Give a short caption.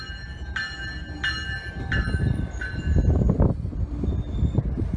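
MBTA push-pull commuter train (HSP46 diesel locomotive with bilevel coaches) arriving at a station platform. A steady low rumble builds.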